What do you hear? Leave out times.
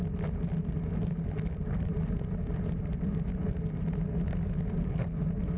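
A vehicle engine running at a steady speed: a constant drone that holds the same pitch throughout, over road and wind noise.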